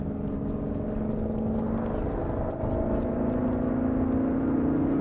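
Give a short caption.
Saab B17A's Pratt & Whitney Twin Wasp radial engine in flight, a steady propeller-aircraft drone. Its pitch shifts as the plane turns, and it grows louder as the aircraft comes toward the listener.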